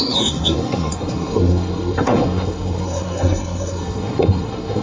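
Boat engine idling with a low steady hum. A few sharp knocks land over it, the loudest a bit over two seconds in, and a brief high wavering squeak sounds at the very start.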